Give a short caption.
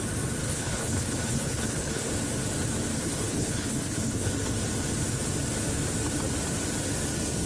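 Steady jet engine and airflow noise inside the cabin of a Boeing 737-800 in flight, an even rushing drone with a low hum.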